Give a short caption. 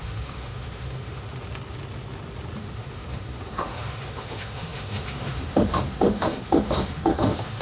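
Fried rice sizzling in a wok over a gas burner.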